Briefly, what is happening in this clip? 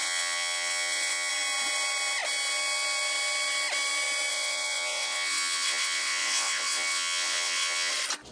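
Handheld stainless-steel immersion blender running with a steady whine as it blends egg yolks and lemon juice while hot margarine is drizzled in, emulsifying a hollandaise.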